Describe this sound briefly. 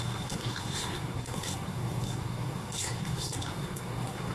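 Reel-to-reel tape recorder humming steadily while its reels are handled.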